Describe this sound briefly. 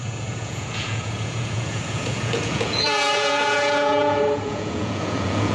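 A CC206 diesel-electric locomotive sounds its horn in a long blast.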